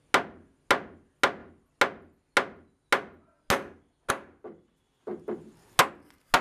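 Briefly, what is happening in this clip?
Hammer striking the fixings of a metal door hinge on a wooden door frame.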